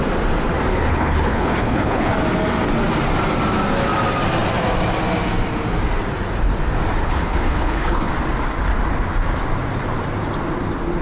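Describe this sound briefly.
City street ambience.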